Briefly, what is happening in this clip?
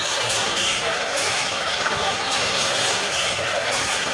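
Live game sound in a gymnasium: a basketball bouncing on the hardwood court amid indistinct voices of players and spectators, echoing in the hall.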